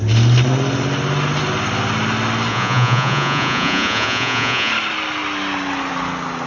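Buick Regal doing a burnout: engine revving hard while the rear tyres spin and squeal on the pavement. The engine pitch climbs about three and a half seconds in, then eases off.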